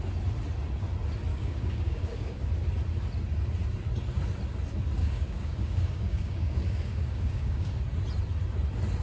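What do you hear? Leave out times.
Freight train of tank cars rolling past.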